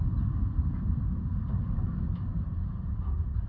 contact mic on the metallic fence